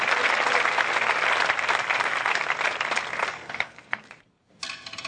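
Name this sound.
applause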